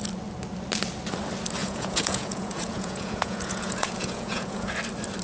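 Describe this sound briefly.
Scattered small clicks and crackles at irregular intervals over a faint steady hum.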